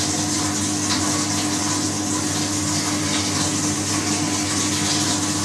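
Steady hum of a running gas boiler and its central-heating circulating pump, with water moving through the system.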